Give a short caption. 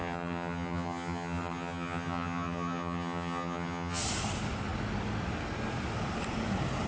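Steady road traffic at an intersection, cars and trucks passing.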